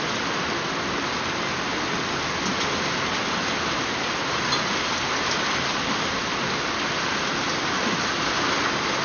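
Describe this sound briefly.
Steady rain falling, an even, unbroken hiss of drops.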